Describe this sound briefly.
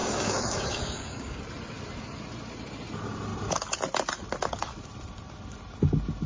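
A car rolling over and crushing a series of objects on asphalt.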